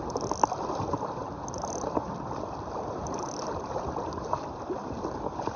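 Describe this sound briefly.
River water running over a shallow gravel bed: a steady rush.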